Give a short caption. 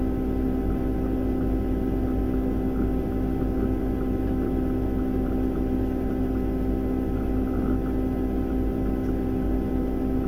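A steady electrical hum made of several fixed tones over a low rumble, with no change in pitch or level.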